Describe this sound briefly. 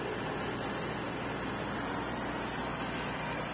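SCAG Turf Tiger zero-turn mower with a Caterpillar diesel engine running steadily while its deck cuts tall grass.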